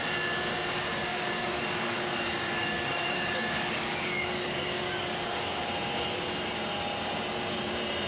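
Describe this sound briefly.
Steady loud hiss and hum of the air blowers and vacuum pumps of a 1998 Komori L640 LX offset press running, with several thin steady whining tones over the noise.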